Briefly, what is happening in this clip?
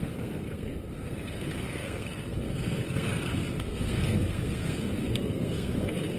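Wind rushing over a GoPro's microphone as a skier travels downhill, with skis running over slushy snow.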